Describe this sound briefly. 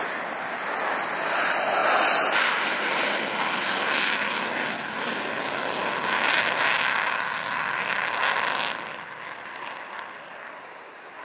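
Fighter jet engines running at high power on the runway: a loud, steady rush of jet noise with a thin whine through it, swelling and easing.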